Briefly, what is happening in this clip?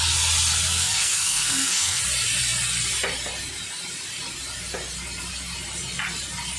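Marinated chicken pieces frying in hot oil in a frying pan, a steady sizzle.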